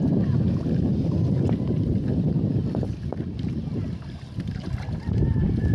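An uneven low rush of wind and water noise on the microphone of a small boat on a lake, with a few sharp knocks.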